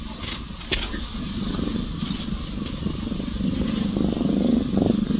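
Domestic cat purring faintly close to the microphone, a low steady purr that grows a little louder about three and a half seconds in. A couple of faint clicks near the start.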